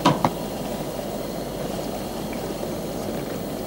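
Homemade beef bone stock being poured into a pot of browned onions: a steady, quiet rush of liquid, after a couple of brief clinks about half a second in.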